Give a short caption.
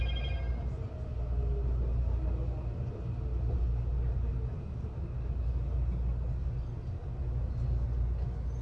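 Electric commuter train of São Paulo's CPTM Line 8 running on the rails, heard from inside the passenger car as a steady low rumble that swells and eases.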